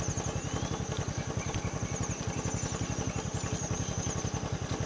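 A small engine idling steadily, an even, rapid low putter with no change in speed.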